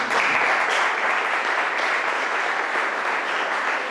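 An audience and the panel at the head table applauding steadily at the end of a talk.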